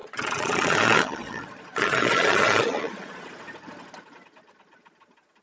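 Powertrac 439 DS Plus tractor's three-cylinder diesel engine revved up twice, then dying away to near quiet. The engine runs smoothly, which the seller offers as a sign of its good running condition.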